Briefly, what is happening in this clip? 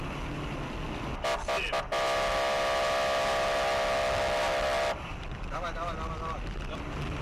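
Inside a police patrol car, the engine and road noise run throughout.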